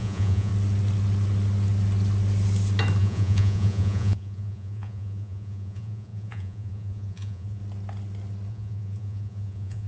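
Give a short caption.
Chicken sizzling as it fries over high heat in a pot, stirred with a wooden spatula, over a steady low hum.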